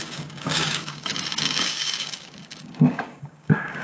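Honey Nut Cheerios pouring out of a bowl onto wet concrete: a faint, dry rustle of cereal pieces sliding out and landing for about three seconds, followed by a couple of brief soft sounds near the end.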